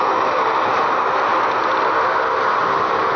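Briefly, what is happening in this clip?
Aircraft engines running, a loud steady rushing noise with a faint steady hum beneath it.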